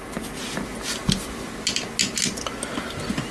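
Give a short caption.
Scattered light clicks and taps of a brass mortise lock cylinder and a screwdriver being handled.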